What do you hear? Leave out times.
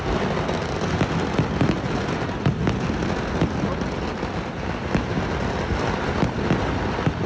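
Kerala temple-festival fireworks (vedikkettu) going off in a dense barrage: a continuous rumble of explosions with frequent sharper bangs, shells bursting in the air overhead.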